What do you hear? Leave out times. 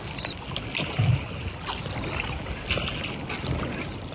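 Choppy lake water splashing and slapping against a touring kayak's hull as it moves through wind-driven waves.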